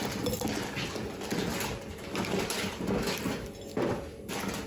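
Foil-wrapped chocolates being set down one by one on a porcelain cake stand: soft taps and wrapper rustles, with a sharper click about three and a half seconds in.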